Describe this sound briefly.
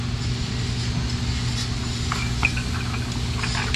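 Steady low machine hum of a barn.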